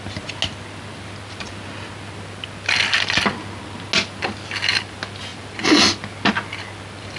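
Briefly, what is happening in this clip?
Wilko Blox plastic building bricks being handled and pressed together: irregular sharp clicks and clatters of small plastic pieces, some in quick clusters.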